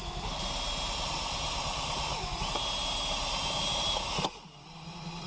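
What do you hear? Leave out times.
Ryobi cordless drill running steadily to drive a windshield cut-out winder, pulling the cutting wire through the urethane.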